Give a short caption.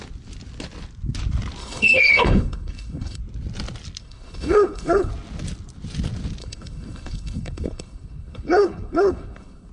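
A dog barking in short groups of two or three barks, several times over.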